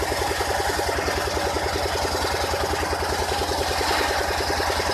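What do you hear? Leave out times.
Engine-driven circular sawbench running steadily while its blade rips along a log, the cutting noise rising and falling as the log is fed.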